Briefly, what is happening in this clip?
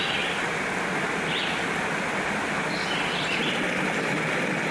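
Birds chirping over a steady rushing noise, like outdoor ambience.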